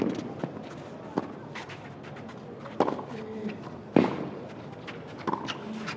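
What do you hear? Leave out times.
Tennis rally on a clay court.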